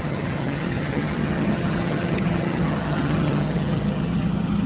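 A distant motorboat's engine drones steadily and gets gradually louder as the boat approaches.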